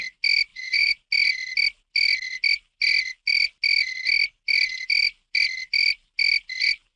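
Frog-like croaking calls repeating in an even rhythm, about two and a half a second, each short and high-pitched.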